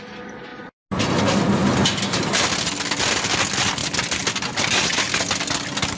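Twin-shaft shredder's cutter discs turning, a loud, dense crackling clatter with many small clicks. It starts suddenly after a short break about half a second in.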